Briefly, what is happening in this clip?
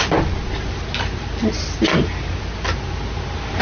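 Wrapping being handled and crinkled in about six short rustles while a hair pin is taken out of its packaging.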